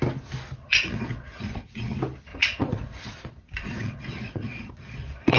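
Wooden rolling pin rolling yeast dough out on a floured wooden worktop: soft rubbing strokes back and forth, with three sharp wooden knocks as the pin comes down on the board.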